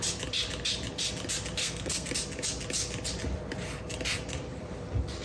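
Paper towel scrubbing a stain on an upholstery fabric swatch: faint, quick rubbing strokes, a few a second.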